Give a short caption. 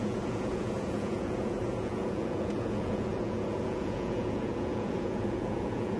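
Steady mechanical drone of a fried-peanut seasoning and conveying line running, with an even low hum throughout.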